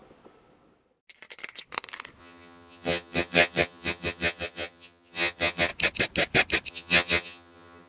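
Rapid back-and-forth rubbing strokes on the steel axe head, about five a second, in two runs with a short break between them, after a few scratchier strokes near the start.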